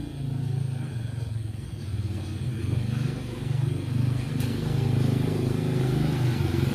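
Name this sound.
turkey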